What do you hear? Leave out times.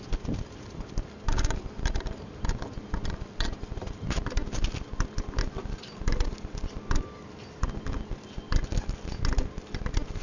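Metal clinking and clicking as lug nuts are threaded and tightened onto a van's steel wheel.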